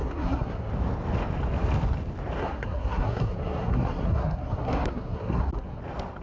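Wind buffeting the microphone on an open ski slope, a loud, rough low rumble, with two sharp clicks near the end before it fades out.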